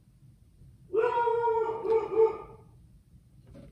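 A dog giving one long, high whine at a steady pitch, lasting about a second and a half, starting about a second in.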